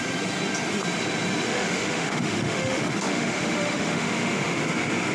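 Automatic car wash heard from inside the car: a steady rushing of water spray and wash strips scrubbing against the window and body. A few knocks and slaps come about halfway through.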